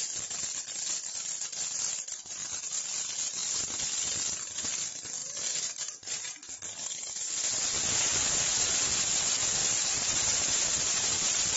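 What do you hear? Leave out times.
Ground firework fountains spraying sparks, with dense rapid crackling pops.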